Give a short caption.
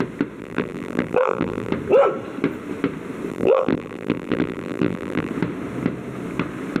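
Fireworks going off.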